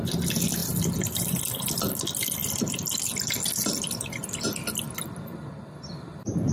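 Water poured from a glass jug into a stainless steel stockpot, splashing onto the water already in the pot for about five seconds before it stops. A low steady noise comes in near the end.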